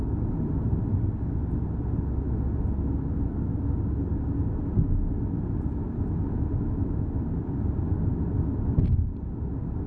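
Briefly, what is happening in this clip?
Car interior road noise while driving: a steady low rumble of tyres and engine, with a few brief faint clicks.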